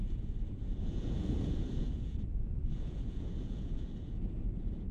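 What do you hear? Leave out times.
Wind buffeting the microphone of a camera held out from a paraglider in flight.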